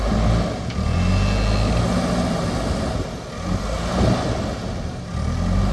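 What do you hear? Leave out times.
JCB 3DX backhoe loader's diesel engine running while it drives with a loaded front bucket and lifts it. The engine rises and eases off in revs several times.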